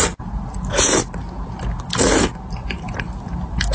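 A person slurping instant noodles in thick sauce with short, hissing slurps about once a second, with small wet chewing clicks in between.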